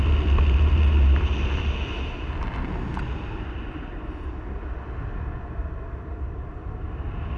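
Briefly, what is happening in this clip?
Wind noise from the airflow of a paraglider in flight, rushing and buffeting over the camera's microphone.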